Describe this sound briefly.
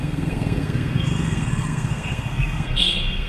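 Street traffic noise: the steady low running of motorbikes, scooters and cars.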